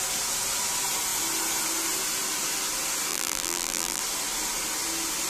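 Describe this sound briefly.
Handheld hair dryer running steadily, a high rushing hiss of air blown onto wet hair.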